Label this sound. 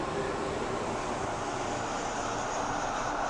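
rushing noise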